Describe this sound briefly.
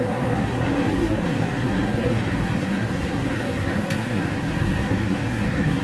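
Steady rolling rumble of an Amtrak Lincoln Service passenger train, heard from inside its dome car as it moves along the track, with faint tones that come and go.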